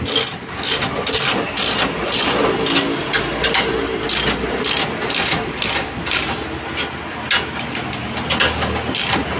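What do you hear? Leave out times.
Hand socket ratchet clicking in quick runs as it winds the screws of a motorcycle rear-shock spring compressor, compressing the coil spring so the lock can be fitted. Metal tools clink now and then.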